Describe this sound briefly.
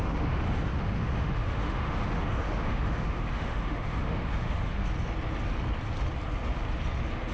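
Steady low rumble of wind buffeting the microphone, mixed with bicycle tyres rolling on a paved bike path, as heard from a camera on a moving bicycle.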